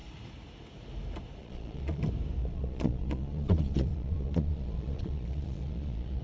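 Steady low rumble of a car wash bay heard from inside a car, growing louder about one and a half seconds in, with scattered knocks and clicks.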